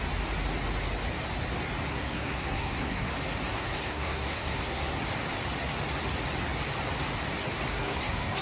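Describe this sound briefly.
Steady rain falling on the leaves of garden trees and shrubs and on the ground, an even hiss of countless drops.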